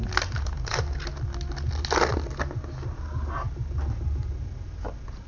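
Foil booster pack of trading cards being torn open and crinkled: sharp crackles and tearing, loudest about one and a half seconds in, then a few softer clicks as the cards are handled. A low steady hum runs underneath.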